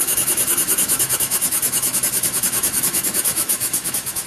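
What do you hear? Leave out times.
Watercolour pencil colouring in on paper: the lead scratching back and forth in steady shading strokes, coming in spells with brief lulls and a few small clicks.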